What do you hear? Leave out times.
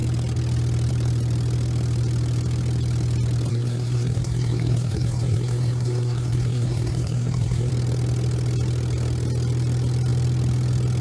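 Rolls-Royce Merlin V12 engine of a two-seat Messerschmitt Bf 109 G-12 idling on the ground, a steady low-pitched running that holds even throughout.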